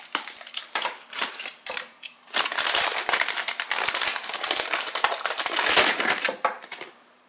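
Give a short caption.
Plastic packaging crinkling and rustling in repeated bursts of crackly handling, as a bag of dog treats is rummaged and opened.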